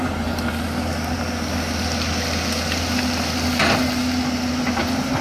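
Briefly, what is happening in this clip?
Hyundai crawler excavator's diesel engine running steadily under load.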